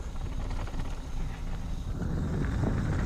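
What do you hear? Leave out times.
Wind rushing over an action camera's microphone as a mountain bike descends a dirt trail at speed. Under it.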